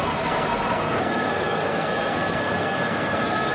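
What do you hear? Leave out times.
Helicopter turbine and rotors running steadily, heard inside the cabin.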